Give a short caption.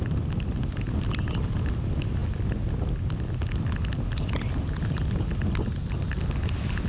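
Steady low rumble of a car driving on a wet road, with scattered faint ticks through it.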